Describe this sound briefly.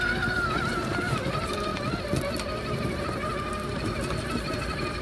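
Electric motor and gear drivetrain of an Axial SCX6 radio-controlled crawler whining steadily as it drives, the pitch wavering a little with the throttle.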